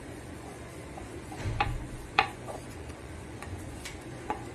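Wooden rolling pin rolling out bread slices on a round wooden rolling board, a low rumble as it rolls, with a few sharp clicks of wood knocking on wood, the loudest about two and a half seconds in.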